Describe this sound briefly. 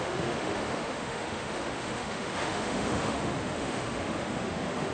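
Sea surf washing over and around shoreline rocks.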